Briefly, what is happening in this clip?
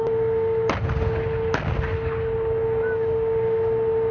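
M1 Abrams tank's gas-turbine engine running with a steady whine.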